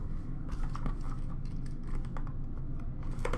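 Hockey cards and packs handled in a plastic bin: a few light, scattered clicks and taps, over a low steady hum.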